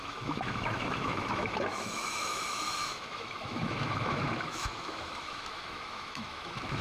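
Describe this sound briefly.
Scuba regulator breathing heard underwater: a high hiss on each inhale through the demand valve, alternating with a bubbling rumble on each exhale, about four slow breaths in all.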